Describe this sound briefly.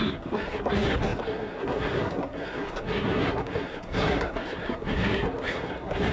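A crash-damaged scooter being pushed over a stony dirt path: its broken body rattles and knocks irregularly over the rocks, with crunching on gravel.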